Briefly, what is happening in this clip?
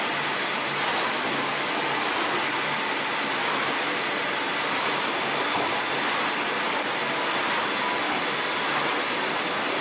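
Bottom-seal plastic bag-making machines running in a workshop: a steady, even mechanical noise with a few faint steady tones, no separate strokes standing out.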